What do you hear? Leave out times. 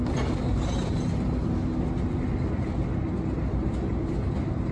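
City bus heard from inside the passenger cabin while driving: a steady engine and drivetrain hum over road and tyre noise.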